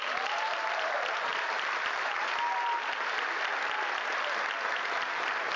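Audience applauding at the end of a brass ensemble piece; the clapping starts suddenly and stays dense and steady, with a few drawn-out cheers over it in the first three seconds.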